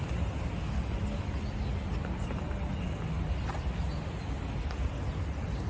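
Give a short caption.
Steady low outdoor rumble with a few faint, short ticks scattered through it.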